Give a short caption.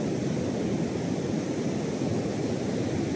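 Steady rush of surf breaking along a sandy beach.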